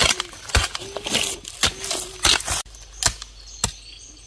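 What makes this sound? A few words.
chopping tool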